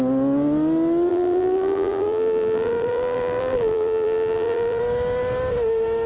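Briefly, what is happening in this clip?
A 600cc supersport race motorcycle engine at racing speed, heard close to its exhaust silencer with wind rush.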